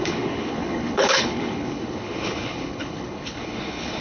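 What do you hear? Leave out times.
Knocks and clatter in a small room.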